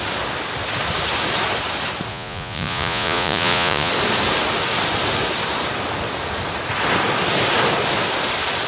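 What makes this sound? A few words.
ocean waves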